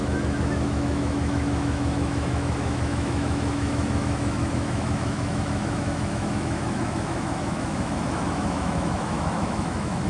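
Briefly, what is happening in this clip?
Subaru Impreza WRX STI (GDB) with an aftermarket muffler, its turbocharged 2.0-litre flat-four idling steadily with an even low exhaust pulse.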